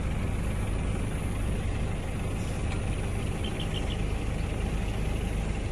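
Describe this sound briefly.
Wind buffeting the microphone: a loud, steady low rumble with no rise or fall.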